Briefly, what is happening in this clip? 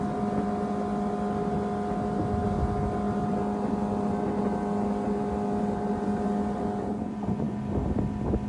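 Outboard motor of a boat running steadily at speed on the water, its engine note shifting a few times, with wind rushing over the microphone.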